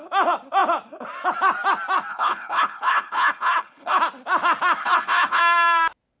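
A man laughing hysterically, loud and high-pitched, in rapid rhythmic bursts about three a second, ending in one held squeal that cuts off suddenly.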